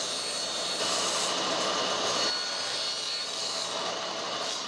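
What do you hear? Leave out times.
Table saw running steadily, its blade crosscutting thin wooden strips into small pads one after another. The sound shifts several times as pieces go through the blade.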